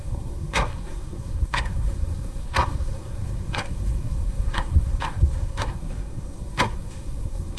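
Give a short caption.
Clock ticking steadily, with sharp, evenly spaced ticks over a low steady hum.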